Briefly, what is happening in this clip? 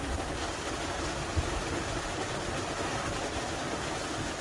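Steady rushing and splashing of a small waterfall pouring down a rock face, an even noise without breaks.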